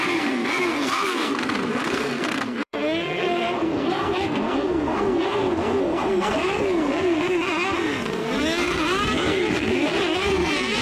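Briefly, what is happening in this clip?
Several sport motorcycle engines revving hard, over and over, with the pitch climbing and falling again and again during tyre burnouts.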